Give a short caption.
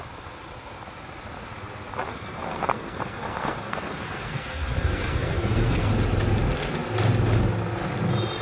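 Street traffic.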